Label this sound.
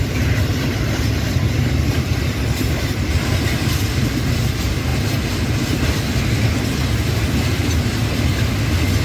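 freight train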